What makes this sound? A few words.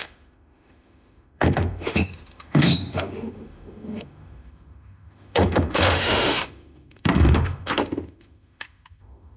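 impact driver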